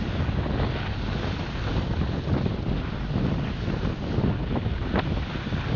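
Wind buffeting the microphone of a head-mounted GoPro during a fast ski descent, with skis swishing over snow. The noise is steady, heavy and low throughout, with a sharper swish about five seconds in.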